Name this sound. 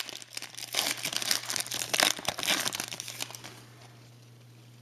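card wrapper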